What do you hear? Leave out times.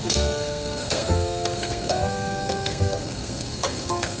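Nectarine slices and red bell pepper sizzling in olive oil in a stainless steel frying pan, with a few sharp clinks as metal tongs turn them against the pan.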